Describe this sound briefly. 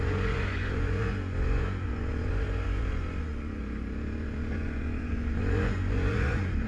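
Can-Am Renegade 1000 ATV's V-twin engine running under throttle through snow, revving up and down with its pitch rising and falling.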